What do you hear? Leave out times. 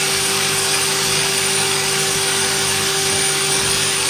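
Shaper Origin handheld CNC router running and milling wood: a steady high whine and hum over a hiss.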